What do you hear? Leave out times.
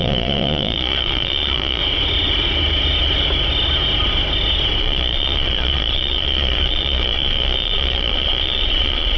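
Steady chorus of late-summer insects such as crickets or katydids, a high, evenly pulsing trill.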